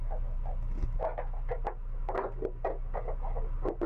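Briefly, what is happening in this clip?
Plastic cover of a ceiling tube-light fixture being handled and pressed into place.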